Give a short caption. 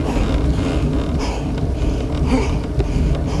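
Wind rushing over the camera on a road bike descending a mountain road, growing louder as the bike gains speed. Cars pass by.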